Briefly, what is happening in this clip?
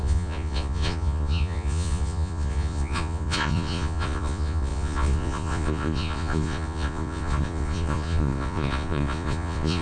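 Light metallic clicks and knocks of a Brembo front brake caliper being worked into place over the disc, with a bird calling in the background.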